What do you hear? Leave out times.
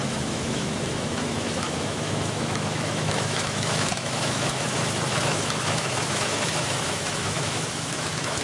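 Steady rain falling on the pavement and lawn at the onset of a thunderstorm.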